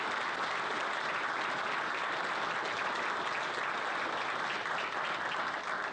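Audience applauding, many people clapping steadily together.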